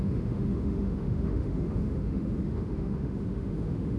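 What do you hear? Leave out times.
Boeing 737-800 cabin noise during landing.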